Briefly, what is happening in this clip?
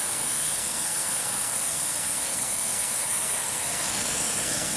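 Hot-air balloon's propane burner firing in one long blast.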